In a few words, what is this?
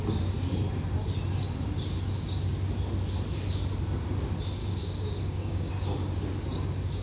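bird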